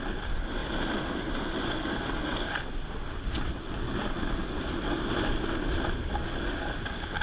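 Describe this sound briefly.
Snowboard sliding and scraping over groomed snow, with wind rushing over the microphone.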